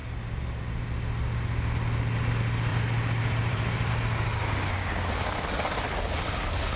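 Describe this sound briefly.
InterCity 125 (HST) diesel train approaching and running through the station at speed: a steady low engine drone under a loud rush of wheel and air noise.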